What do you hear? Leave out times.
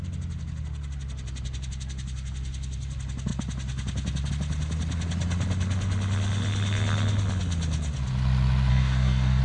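Rotax 915 turbocharged flat-four engine of a gyroplane running at low power while taxiing, growing louder as it comes closer.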